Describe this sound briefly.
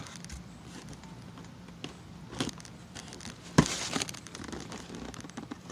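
A taped cardboard shipping box being torn open by hand: crinkling and ripping of tape and cardboard, with a few sharp knocks.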